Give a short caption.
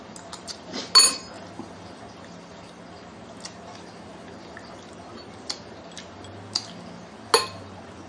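Spoons clinking and scraping against ceramic bowls and plates while eating: about a dozen sharp, scattered clinks.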